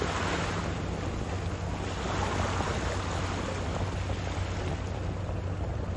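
Steady low hum of the cruise ship Celebrity Solstice under way, over a constant hiss.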